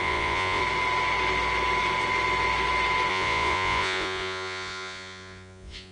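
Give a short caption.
Tilt-head stand mixer with a dough hook, mixing the first cup of flour into yeast water. A few knocks come first.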